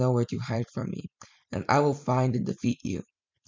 Sound effects > Human sounds and actions
This is finding floyd a podcast by Jonathan Albright. This podcast focuses on the process of trying to find the secret ninja Floyd from Mortal Kombat 1. Floyd is a mysterious ninja, and this is my attempt at trying to find him.
game, podcast, video